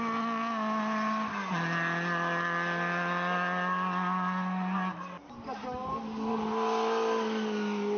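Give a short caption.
Racing car engines at full throttle on a hillclimb course.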